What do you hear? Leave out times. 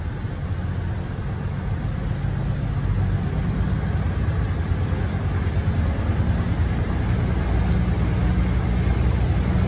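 Ex-JNR KiHa 30 diesel railcar heard from inside the car, its diesel engine running under power with the wheels rolling on the rails.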